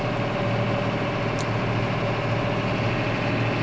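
Tractor engine running steadily, heard from inside the cab, with one short click about one and a half seconds in.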